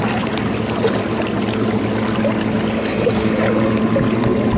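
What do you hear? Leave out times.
Small sounds of an inflatable boat drifting on the water: light knocks and rustles on the hull, over a steady low hum.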